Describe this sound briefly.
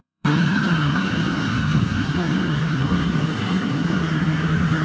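Komatsu mini bulldozer's diesel engine running steadily under load as it pushes dirt.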